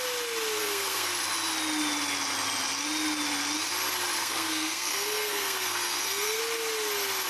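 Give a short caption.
Hand angle grinder running through an SCR dimmer speed controller.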